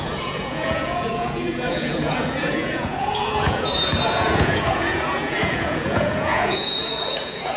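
A basketball dribbled on a hardwood gym floor, with short high sneaker squeaks about three and a half seconds in and again near the end, and voices in the reverberant hall.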